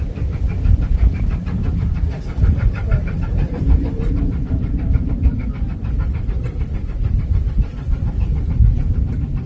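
Distant steam locomotive under way, its exhaust beats making a quick, even chuffing that fades toward the end, over a low, uneven rumble.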